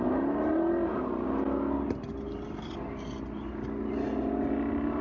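An engine running, its pitch rising during the first second, then holding steady and lifting again later.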